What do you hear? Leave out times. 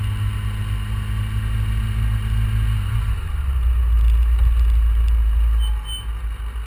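Motorcycle engine running as the bike rides slowly, its pitch rising as it speeds up and falling away as it slows, over a constant low rumble.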